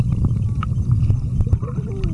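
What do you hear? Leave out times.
Muffled, heavy low rumble of water and handling against a camera in a waterproof case.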